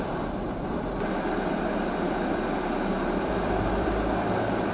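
Steady road and engine noise heard inside a moving car's cabin, with a low engine hum that changes pitch about two-thirds of the way through.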